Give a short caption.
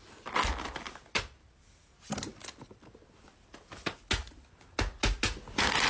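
Irregular clicks, taps and light knocks from fidget toys and a paper sheet being handled on the floor, coming in uneven clusters with short quiet gaps.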